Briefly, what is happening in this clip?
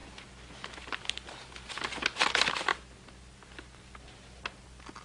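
Paper envelope rustling and crinkling as it is handled and opened by hand, in short bursts.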